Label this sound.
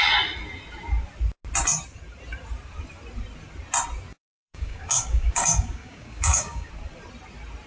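computer mouse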